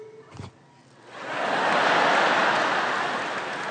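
Studio audience applauding in reaction to a joke. It swells up about one and a half seconds in and slowly fades.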